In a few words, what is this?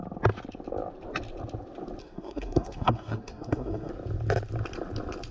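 water splashing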